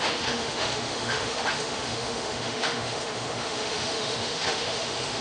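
A steady buzzing hum from a kitchen appliance, with a handful of light clicks and taps of a utensil against a pan on the stove, several in the first two seconds and a couple more later.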